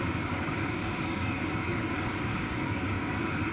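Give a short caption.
Wind rushing over the camera's microphone while flying under an open parachute canopy.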